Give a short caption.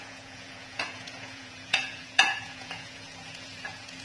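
Orange peels being tipped off a ceramic plate into a pan of water just coming to the boil: a run of sharp clinks and knocks of plate and peels against the pan, over a steady hiss from the heating pan.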